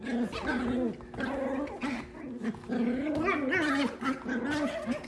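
Pomsky puppies and their mother play-fighting, giving a near-continuous string of small growls, yips and whines: play growling, not real aggression.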